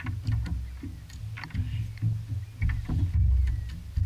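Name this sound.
boat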